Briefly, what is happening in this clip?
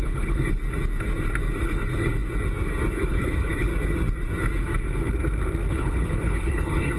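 Steady low rumble of wind buffeting a handlebar-mounted camera on a moving road bike, mixed with tyre and road noise.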